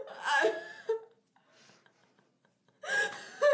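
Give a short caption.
A woman laughing in repeated bursts, with short pauses between them.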